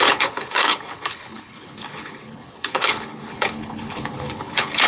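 Plastic clicks and rattles from the magazine and mag release of a Nerf Rival Hypnos blaster being handled: a quick flurry of clicks in the first second, then a few single clicks about three and five seconds in.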